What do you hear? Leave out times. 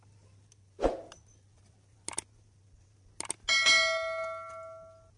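Metal tools and parts being handled: a sharp knock, a few clicks.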